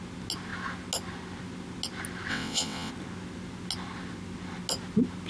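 Computer mouse clicking about seven times at irregular intervals: short, sharp clicks over faint room tone.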